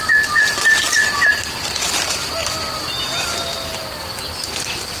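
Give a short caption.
Rural orchard ambience: birds call with short whistled, curving notes and a few rapid trills over a steady high-pitched drone of insects.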